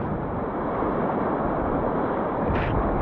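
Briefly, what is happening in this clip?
Whitewater rushing through river rapids around a kayak, a steady wash of water noise picked up close by a GoPro camera's microphone.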